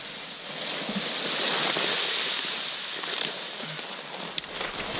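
Boots sliding and scuffing down a steep slope through deep dry leaf litter, a steady rustling hiss that swells from about a second in, with a few sharp twig clicks near the end.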